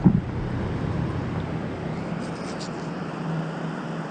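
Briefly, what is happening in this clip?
Steady wind rushing on the microphone, with surf noise behind it, on an open beach.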